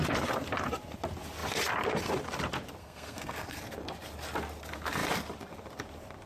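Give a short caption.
Paper rustling as a printed instruction manual is handled and its pages are flipped.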